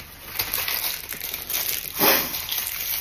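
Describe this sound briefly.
Thin paper wrapper of a polvorón crinkling as it is handled and unwrapped.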